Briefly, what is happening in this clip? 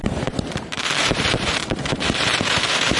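A 196-shot compound firework cake firing in rapid succession.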